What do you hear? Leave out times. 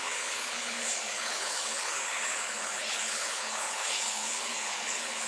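Light pro stock pulling tractor's turbocharged diesel engine running flat out under load down the track.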